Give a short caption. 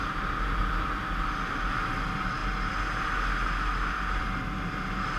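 Two-stroke 50 cc motorcycle engine running steadily under way, swelling slightly a few times, with wind noise on the microphone.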